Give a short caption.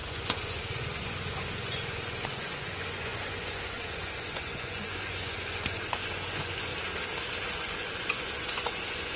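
Food sizzling in a steel wok over a gas burner, with a few sharp metal clinks of the utensils against the wok. A low drone runs underneath.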